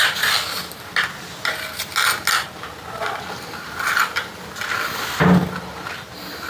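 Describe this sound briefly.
A bangle clattering and scraping on a hard stone floor as kittens bat it about.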